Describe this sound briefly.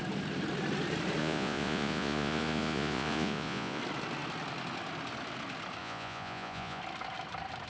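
Radial engine of a Mitsubishi Zero replica running as the plane taxis, propeller turning.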